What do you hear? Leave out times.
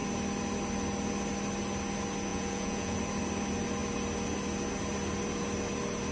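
MultiCam 5000 series CNC router milling 3/4-inch aluminum plate with a 1/2-inch spiral O-flute bit. It makes a steady hum with a high whine over a constant rush of noise.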